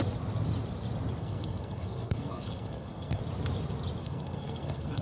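Rugby balls being drop-kicked and caught on a grass field: about four sharp, short thuds of boot or hands on the ball, the two loudest a second apart near the middle.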